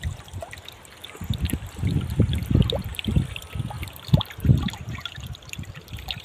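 Thin stream of water pouring from a spout at the base of a plastic drum and splashing into a shallow muddy channel, with an uneven, irregular sound and a brief lull about a second in.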